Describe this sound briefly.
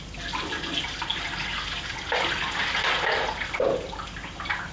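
Water running from a bathroom sink tap into the basin.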